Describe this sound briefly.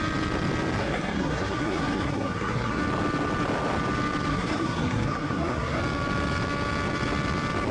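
Kawasaki Z750's inline-four engine running steadily at cruising speed.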